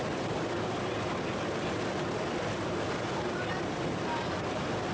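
Passenger ferry under way: its engine runs steadily, with water rushing along the hull.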